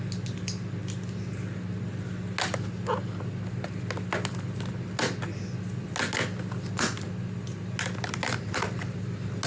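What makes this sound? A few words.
markers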